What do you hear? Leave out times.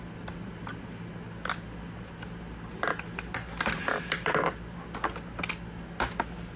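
Clicks, taps and scrapes of a screwdriver and hands working on a laptop's plastic underside and the hard drive's metal caddy: screws being undone, the drive-bay cover coming off and the drive being lifted out.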